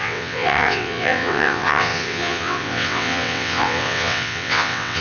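Sliced lotus root sizzling in a hot wok as a metal ladle stirs it, the ladle scraping and clinking against the wok, busiest about one to two seconds in.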